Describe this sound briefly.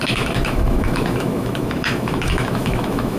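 Typing on a GMMK Pro mechanical keyboard fitted with Gateron Milky Yellow linear switches, C3 stabilisers and PBT XDA-profile keycaps: a continuous, irregular run of keystrokes.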